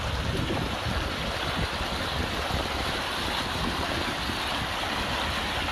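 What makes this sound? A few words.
river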